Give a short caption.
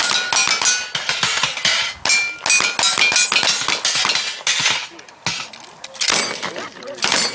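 Rapid gunfire in a cowboy action shooting shoot-off, with steel plate targets clanging and ringing as they are hit.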